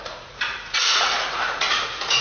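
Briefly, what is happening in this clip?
Stainless steel plate armour and mail clanking and rattling on a moving wearer.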